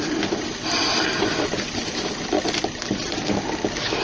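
Ribbon being handled and tied around a marker pen: faint, irregular rustling with scattered light ticks.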